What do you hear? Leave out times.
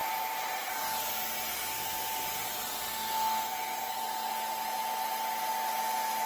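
Handheld Blowzilla hair-dryer-style blower running steadily, blowing air across wet acrylic paint with its concentrator nozzle off. Its airflow carries a constant whine, the level swelling and dipping slightly as the blower is moved over the canvas.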